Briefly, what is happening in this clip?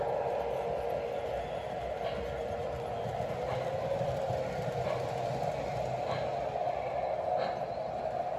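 Model train under power: the MTH O-gauge Milwaukee Road Hudson locomotive's Proto-Sound 3.0 steam sound system, with the running noise of the model on the track.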